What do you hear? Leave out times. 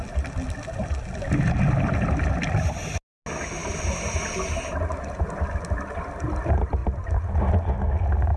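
Underwater sound through a GoPro's waterproof housing.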